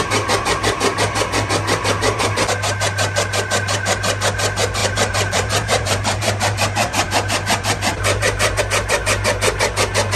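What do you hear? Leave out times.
Electric-motor-driven chaff cutter chopping green fodder.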